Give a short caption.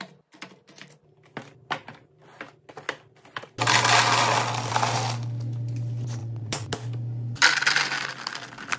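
Hard dry snacks clattering and rattling into clear plastic storage containers, in several rushing pours with scattered clicks of single pieces between them.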